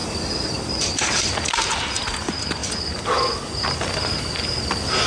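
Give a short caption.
Crickets chirping steadily in a night-time ambience, with a few soft knocks.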